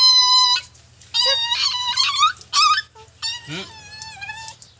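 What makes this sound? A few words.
puppy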